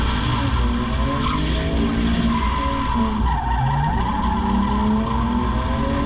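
BMW E36 Compact's converted 2.5-litre M52 straight-six revving up and down under throttle while drifting, with the rear tyres squealing and skidding as they slide sideways on the tarmac.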